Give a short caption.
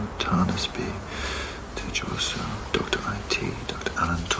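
A man muttering under his breath while he reads, with scattered soft clicks and rustles of thin directory pages being leafed through.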